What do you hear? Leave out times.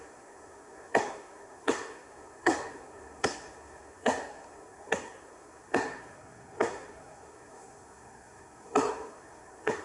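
Wood being chopped with a blade.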